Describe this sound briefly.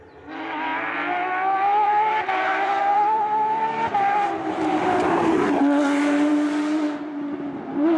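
Porsche 911 GT3 rally cars' flat-six engines at speed, two passes in a row, the engine note climbing, dropping and wavering with gear changes and throttle lifts.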